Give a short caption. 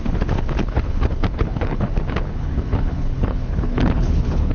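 In-cabin sound of a 2013 Scion FR-S's 2.0-litre flat-four with an aftermarket header, driven hard on a race track. The engine note climbs in several pulls through the gears and drops between them as the car slows for a turn, over steady wind and road noise.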